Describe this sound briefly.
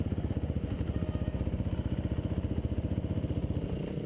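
Off-road dirt-bike engine heard through a helmet-mounted camera, its revs rising and falling constantly as it is ridden over rough trail.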